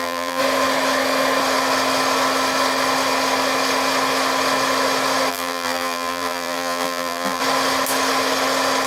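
Hot-air popcorn popper used as a coffee roaster, its blower fan and heater running with a steady hum. Two sharp cracks stand out, one a little past halfway and another near the end: coffee beans popping at first crack.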